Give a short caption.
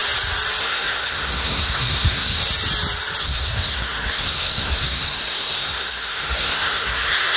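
Handheld angle grinder running continuously with its disc ground against a steel cleaver blade to put on the edge. The motor tone and the high grinding noise waver as the disc is pressed into and eased off the metal.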